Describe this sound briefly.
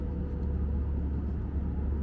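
Steady cabin noise inside a jet airliner in flight: a deep, even rumble of the engines and airflow, with a faint steady tone above it.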